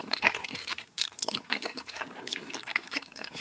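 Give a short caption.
Close-miked wet chewing and slurping as wide Chinese glass noodles in spicy malatang broth are sucked in and chewed, with continuous squishy, smacking mouth sounds.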